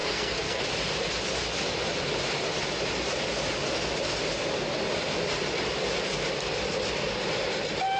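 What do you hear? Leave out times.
Steam locomotive TY42-107 and its passenger coaches rolling across a steel girder railway bridge.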